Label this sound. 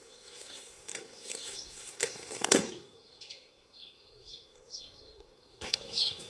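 birds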